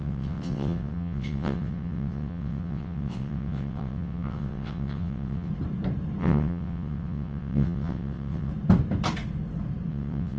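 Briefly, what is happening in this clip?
Scattered metal knocks and clanks of fairground ride parts and aluminium chequer-plate platform panels being handled and walked on during assembly.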